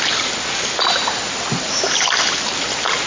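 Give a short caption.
Canoe paddle strokes.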